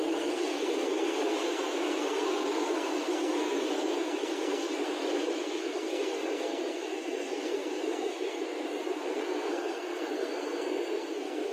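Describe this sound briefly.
Freight train of open coal wagons hauled by an ET22 electric locomotive passing close by.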